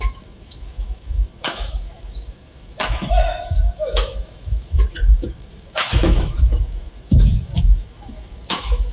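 Badminton rally: racket strikes on the shuttlecock come about every second and a half, each a sharp crack, with low thuds of footwork on the court between them.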